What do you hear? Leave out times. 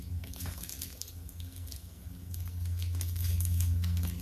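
Biting into and chewing a foil-wrapped tortilla wrap, with faint crinkling of the aluminium foil and small crunches, over a steady low hum.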